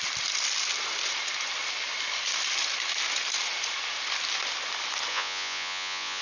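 Pruning shears snipping a watermelon vine stem, then faint rustling of leaves and a cloth towel with a few small clicks. A steady faint high hiss sits underneath.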